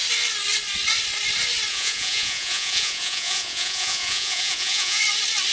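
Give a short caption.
Handheld electric angle grinder with a sanding disc sanding a wooden board: a steady high motor whine that wavers as the disc is pressed to the wood, under a loud hiss of abrasion.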